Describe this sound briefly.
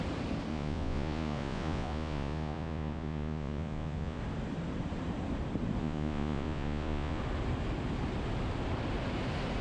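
Sea surf breaking on a pebble beach and against concrete tetrapod breakwater blocks: a continuous deep wash of water, its hiss swelling each time a wave breaks into foam.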